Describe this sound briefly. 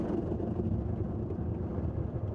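Automatic tunnel car wash heard from inside the car's cabin: cloth brushes scrubbing over the windshield and body while water and foam spray onto the car, a loud steady rumbling wash.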